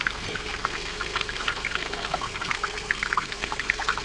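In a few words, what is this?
stream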